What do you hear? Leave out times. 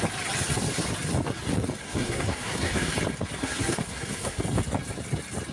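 Outrigger fishing boat's engine running steadily under strong wind buffeting the microphone.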